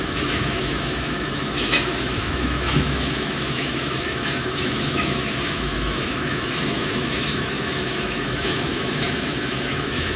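Tap water running steadily into a bathroom washbasin, with a few light clicks as things are handled in the basin.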